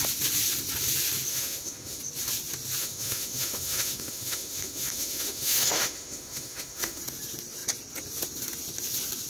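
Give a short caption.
Tall grass rustling and stems snapping in quick, irregular clicks as it is grabbed and gathered by hand, over a steady high-pitched drone.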